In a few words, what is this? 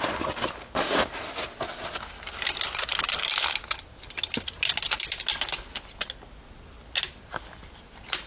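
dog drinking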